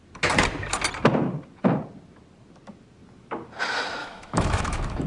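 Footsteps and a heavy carved wooden door being opened and shut, in two bouts of knocks and thuds, the heavier one near the end.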